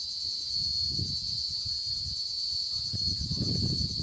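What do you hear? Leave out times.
Cicadas singing in a steady chorus, one continuous high, shimmering buzz. Irregular low gusts of wind rumble on the microphone under it.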